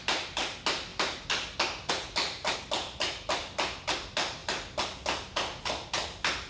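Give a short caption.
Hospital staff clapping their hands in a fast, even rhythm, one steady train of claps without a break.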